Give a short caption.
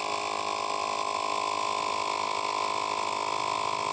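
Cordless portable tire inflator's small electric air compressor switched on and running with a steady drone.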